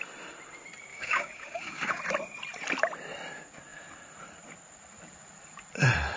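Digging out a metal-detector target in a shallow river bed: water sloshing and splashing, with a few knocks and scrapes of the digging tool. A short voice sound comes near the end.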